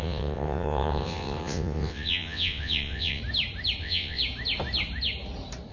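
A songbird singing a quick run of about a dozen down-slurred whistles, roughly three a second, over a steady low rumble.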